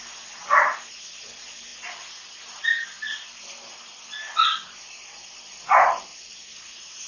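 A dog barking faintly in the background: two short barks, about half a second in and near the end, with a few faint, short high-pitched sounds between them.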